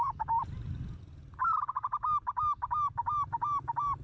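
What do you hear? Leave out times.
Zebra dove (perkutut) calling.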